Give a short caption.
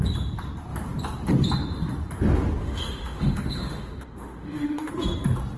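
Table tennis rally.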